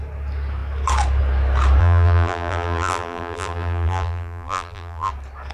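Close-up chewing of raw jengkol (dogfruit), crunching sharply many times with the loudest crunch about a second in, over a steady low hum.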